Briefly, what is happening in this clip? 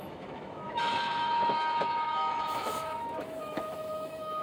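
Railroad car wheels rolling over jointed track with irregular clicks.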